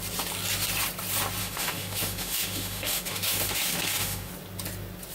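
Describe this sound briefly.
Torn book-page paper scraps being handled.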